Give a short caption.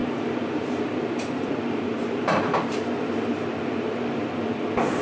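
Steady mechanical hum of the converted Abene VHF-3 CNC milling machine standing by, not cutting, with a faint high whine.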